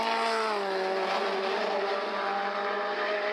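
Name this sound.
race car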